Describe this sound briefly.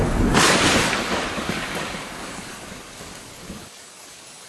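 Thunderstorm.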